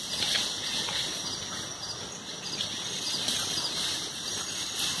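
Woodland ambience: a steady high hiss with faint bird chirps. Right at the end a dog starts to howl, its voice falling in pitch.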